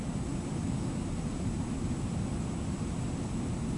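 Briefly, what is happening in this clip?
Steady low rush of a river running over shallow rapids.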